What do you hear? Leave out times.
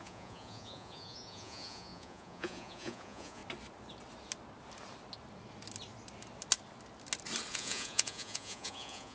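Scattered light clicks and scrapes as small terracotta flower pots of bread dough are set down inside a flower-pot tandoor's clay chamber.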